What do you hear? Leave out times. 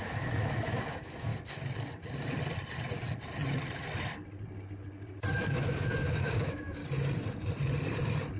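Wood lathe running with a steady low hum while a tool scrapes the spinning wood.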